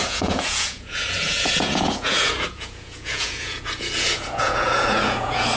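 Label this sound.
breathing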